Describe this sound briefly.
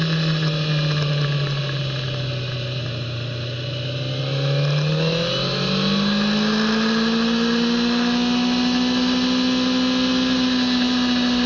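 Kawasaki ZX-10R inline-four engine running hard at high revs.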